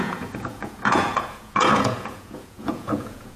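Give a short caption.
Screwdriver driving a screw into a light-switch wall plate: irregular scraping clicks and taps of the tip turning in the screw head.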